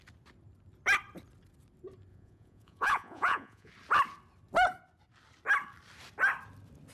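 Two small dogs barking: about eight sharp, high barks at uneven intervals.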